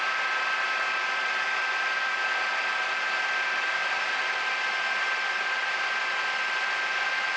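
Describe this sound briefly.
Acra-Turn geared-head engine lathe running at a steady spindle speed, its headstock and 5 HP three-phase motor giving a steady whine with several held tones over a mechanical hum.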